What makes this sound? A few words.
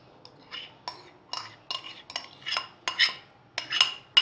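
spoon and bowl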